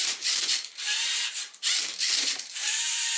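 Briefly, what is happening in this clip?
LEGO Mindstorms NXT servo motors whirring in quick stop-start moves as the MindCuber robot turns its turntable and tips the Rubik's cube over with its arm, the gears and plastic parts clattering with each move.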